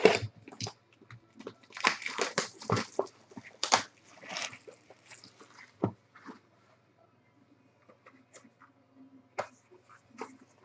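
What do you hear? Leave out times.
Hands opening a sealed trading-card box: cardboard flaps, wrapping and a foil-wrapped card pack crinkling, rustling and tapping in irregular bursts.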